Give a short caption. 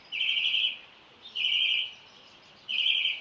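Dawn chorus of songbirds.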